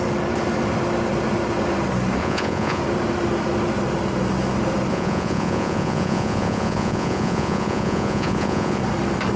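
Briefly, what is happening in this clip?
JCB 3DX backhoe loader's diesel engine running steadily while the backhoe arm digs.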